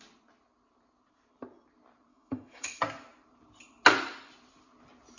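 Metal front cover of a 7.3L Godzilla Ford V8 being worked loose and pulled off the block. There is one knock, then a few sharp clanks about halfway through, and the loudest comes about three and a half seconds in with a brief metallic ring.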